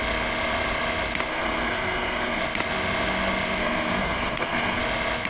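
Four sharp computer mouse clicks, one to two seconds apart, over a steady low hiss of room noise.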